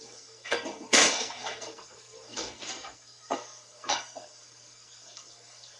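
Dishes and pots clattering as they are handled: a loud clatter about half a second in, then a few sharper clinks over the next three seconds.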